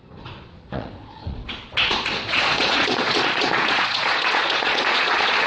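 Audience clapping: a few faint knocks, then applause breaking out about one and a half seconds in and quickly building to a steady, full round.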